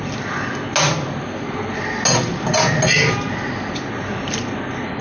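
Steel ladle scraping and clinking against metal cookware as thick prawn masala is spooned into coconut milk. Sharp clinks come about half a second in and three more between two and three seconds in. The sound cuts off just before the end.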